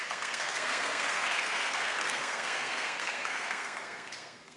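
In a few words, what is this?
audience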